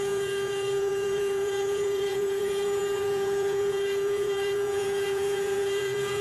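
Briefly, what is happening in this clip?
Spindles of a multi-head CNC router running at high speed while their engraving bits carve MDF board: one steady, unchanging whine with overtones, over a rough cutting noise.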